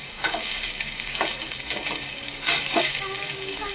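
Metal spoon stirring fried rice in an aluminium kadai over the flame, with a soft frying hiss underneath. The spoon knocks against the pan a few times, the sharpest clack about two and a half seconds in.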